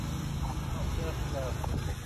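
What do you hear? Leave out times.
Outdoor street ambience while walking: road traffic passing, with a low rumble of wind on the phone's microphone.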